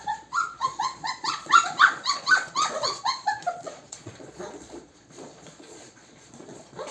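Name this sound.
puppy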